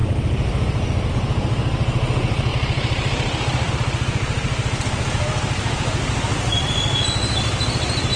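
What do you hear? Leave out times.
AKT NKD 125 single-cylinder four-stroke motorcycle engine running as the bike is ridden: a low steady hum at slow speed in traffic.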